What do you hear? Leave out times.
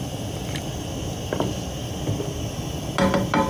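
A spatula knocking against a nonstick frying pan of rice cakes and water while stirring.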